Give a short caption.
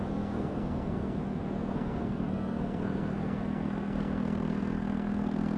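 A steady engine drone with a low hum and overtones above it, over a broad wash of noise.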